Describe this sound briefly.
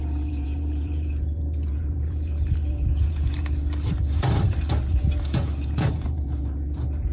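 Boat motor running steadily at trolling speed, a low even hum, with a few sharp knocks over it.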